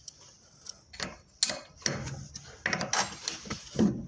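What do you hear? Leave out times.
Steel lathe chuck being fitted by hand onto the headstock spindle flange: many irregular metal clinks and clicks as the chuck body, the wrench and the mounting nuts knock together and are tightened.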